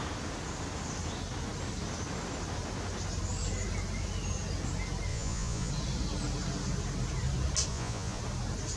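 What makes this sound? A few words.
bird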